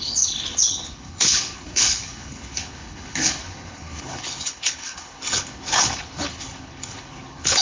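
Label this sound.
bird, shovel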